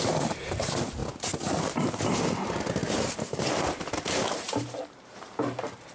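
Footsteps crunching in snow, an uneven run of crunches that dies down about four and a half seconds in, with a couple of single crunches after.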